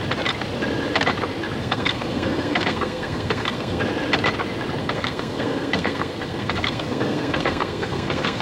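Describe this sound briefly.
A large steam pumping engine running steadily.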